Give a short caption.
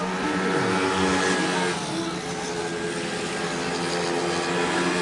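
Several small-capacity race motorcycle engines running together.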